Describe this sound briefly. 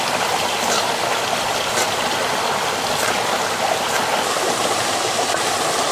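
Steady rushing of a rocky stream. A few light, irregular knife taps on a wooden cutting board as sweet pepper is sliced.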